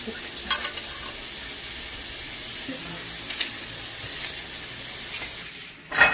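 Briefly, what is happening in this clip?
Soy-and-mirin-glazed potato mochi frying in a nonstick pan, sizzling steadily with small crackles and a few light clicks of wooden chopsticks.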